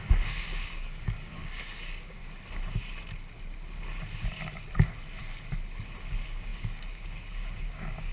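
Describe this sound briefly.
Wind buffeting the microphone and water splashing and rushing beside a boat moving through light chop, with irregular small splashes.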